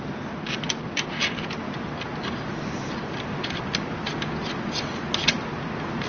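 Light metallic clicks, taps and scrapes, scattered irregularly, as a Citadel PAT 12-gauge pump shotgun is handled and its magazine end cap is fitted back onto the magazine tube. Under them runs a steady hiss of heavy rain.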